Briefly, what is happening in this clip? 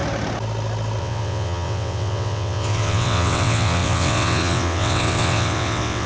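Swaraj tractor's diesel engine running and pulling a trolley loaded with soil, its engine note rising and falling several times.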